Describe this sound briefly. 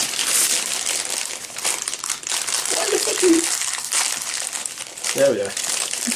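Crinkling of a liquorice allsorts sweet packet as it is opened and rummaged through by hand, a dense crackle running on with small pauses.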